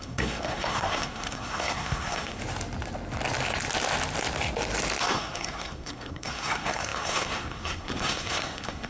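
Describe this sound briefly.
Thin plastic wrapping bag crinkling as hands pull it open and off, with a few sharp crackles.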